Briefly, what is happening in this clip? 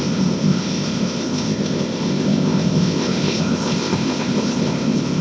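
Freight cars of a Union Pacific freight train rolling steadily past: a continuous rumble and rattle of steel wheels on rail, with thin steady high-pitched tones ringing above it.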